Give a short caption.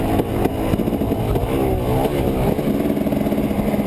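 Dirt bike engine running under the rider as it rides a rough dirt trail, its pitch rising and falling again and again with the throttle.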